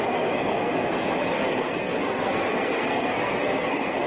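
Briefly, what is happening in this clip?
Express passenger coaches running through a station at speed: a steady rumble of wheels on rails with a fast clickety-clack over the rail joints.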